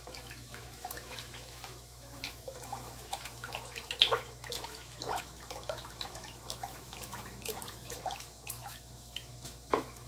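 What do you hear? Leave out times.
Ladle stirring a thick homemade soap mixture in a plastic basin, with irregular wet sloshes and clicks as it scrapes and knocks the basin.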